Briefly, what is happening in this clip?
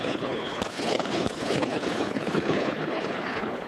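A 100-shot (4x25) 1.2-inch fireworks cake firing: many shots in quick, irregular succession over a dense, continuous hiss and crackle.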